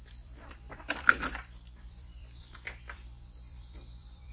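An insect trilling high-pitched for about two seconds in the middle, over a steady low hum. There are a few light knocks about a second in as the hook is baited.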